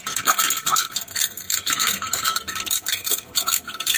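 A hand stirring and rubbing a few grains around a small stainless steel bowl: a fast, irregular run of metallic scraping and clinking.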